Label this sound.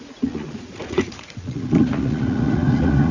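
furniture moving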